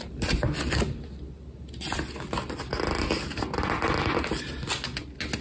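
A picture book's paper pages being handled and turned: irregular rustling and scraping, busiest about three and a half seconds in.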